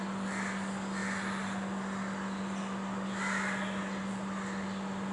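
Crows cawing in two short runs of about three caws each, over a steady low hum.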